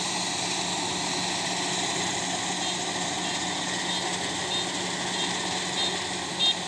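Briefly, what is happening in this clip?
Kubota DC-93 combine harvester running under load as it cuts and threshes rice: a loud, steady drone of diesel engine and threshing gear.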